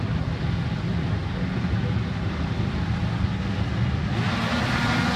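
Several racing snowmobile engines running together on a start line, with a low idling drone. About four seconds in, a higher, brighter whine joins as the engines are revved for the start.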